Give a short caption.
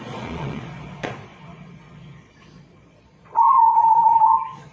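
Zebra dove (perkutut) of a local crossing line cooing in a soft voice.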